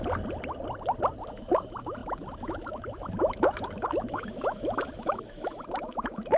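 Scuba diver's exhaled air bubbling out of the regulator underwater: a rapid, irregular stream of gurgling bubble pops, with a brief high hiss about four and a half seconds in.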